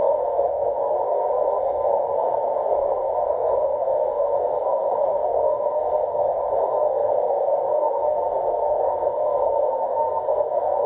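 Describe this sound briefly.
Kenwood shortwave transceiver receiving CW on the 10-metre band: a steady hiss of band noise through a narrow filter, with a weak Morse code tone from the V73D DXpedition station fading in and out of the noise.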